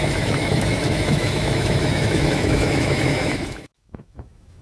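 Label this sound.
boiling syrup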